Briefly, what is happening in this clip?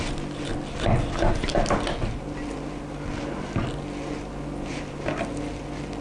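Knife cutting raw beef silverside into chunks on a wooden chopping board: scattered soft knocks of the blade on the board, with pieces of meat dropped into glass canning jars.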